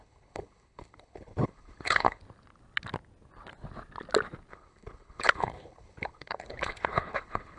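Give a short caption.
Sea water sloshing and splashing against a camera dipped at the surface, in irregular bursts with crackling clicks and short quiet gaps between them.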